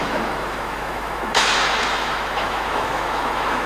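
A single sharp knock about one and a half seconds in, echoing for about a second in a large, reverberant church, over faint steady room hiss.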